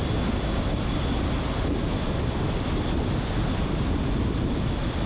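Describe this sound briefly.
A car driving, with steady tyre and wind noise and a faint high, steady whine over it.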